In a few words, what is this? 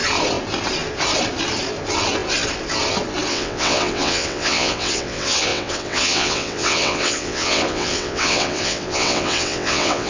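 spatula scraping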